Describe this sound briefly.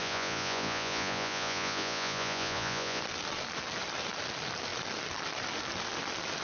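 Steady rain falling, an even wash of drops that keeps on without a break.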